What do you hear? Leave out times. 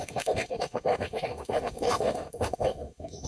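Magyar vizsla sniffing and panting close up, with quick snuffles and grass rustling.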